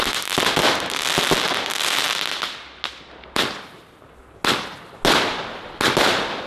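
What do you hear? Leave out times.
Rubro Heavy Legend Color Rush fireworks cake firing its 18 mm shots, with crackling star bursts.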